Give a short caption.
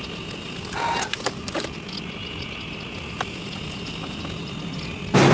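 Small clicks, rustling and scraping of hands working vinyl wrap film onto a car door, over a thin steady high whine.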